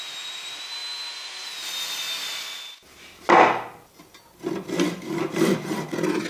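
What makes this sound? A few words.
hand saw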